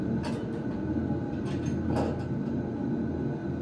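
Steady low mechanical rumble and hum of a submarine dark-ride vehicle under way, with a few light clicks and a single clunk about two seconds in.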